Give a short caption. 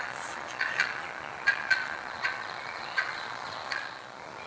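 Wild turkey calling.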